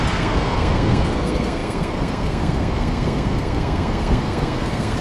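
Steady roar of heavy current rushing out through dam spillway gates and churning into whitewater below.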